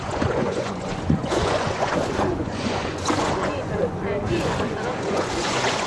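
Small sea waves washing onto a sandy beach in repeated soft swells, with people talking faintly in the background.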